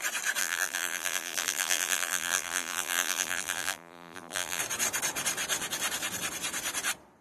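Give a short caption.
Corroded battery cable clamps being scrubbed clean with a small hand tool.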